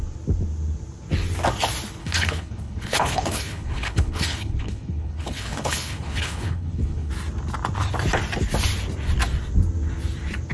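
Pages of a softcover photobook being turned and smoothed by hand: irregular soft paper rustles and swishes, over a faint low hum.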